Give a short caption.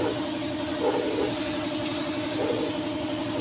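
A compressed-air paint spray gun hissing as it sprays the car body.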